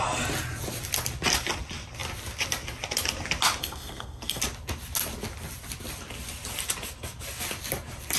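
Light, scattered clicks and crinkles of packaging being handled, at irregular times.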